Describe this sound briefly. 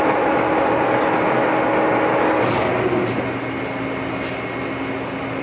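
Lucas model 41 horizontal boring mill running through a boring cut on an excavator quick-attach pin bore, a steady machine whine of several tones.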